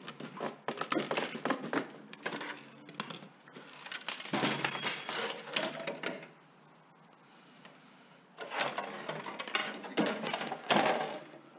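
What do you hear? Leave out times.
Small metal parts and screws clinking and clattering as a computer slot card is dismantled by hand.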